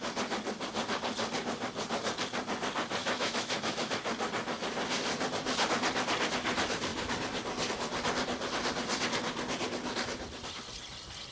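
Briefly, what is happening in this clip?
Footplate sound of a Maunsell S15 two-cylinder 4-6-0 steam locomotive under way.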